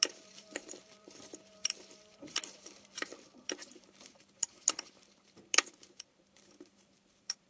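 Salad being tossed with a metal spoon and fork in a glass bowl: irregular light clicks and clinks of metal against the glass, with the rustle of lettuce leaves. The clinks grow sparser near the end.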